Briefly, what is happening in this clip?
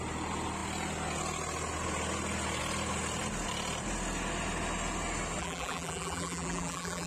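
Sonalika 50 RX Sikandar tractor's diesel engine running steadily under load while pulling a Shaktiman rotavator through a flooded paddy field.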